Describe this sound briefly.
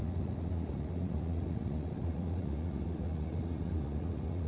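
Steady cabin noise of an Embraer 175 airliner in flight: a loud even rush of air and twin-turbofan engine noise over a low hum.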